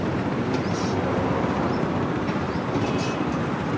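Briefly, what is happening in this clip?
Steady road traffic noise.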